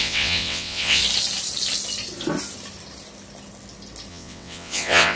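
Taro and potato curry simmering in a steel kadai, a soft bubbling of the gravy that fades over the first few seconds, with a short knock about five seconds in.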